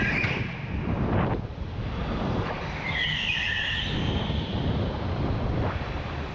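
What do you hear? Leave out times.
Go-kart tyres squealing again and again through the corners of an indoor track in short high squeals, over the kart's constant loud running noise.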